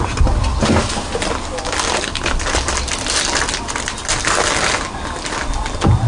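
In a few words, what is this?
card pack wrapper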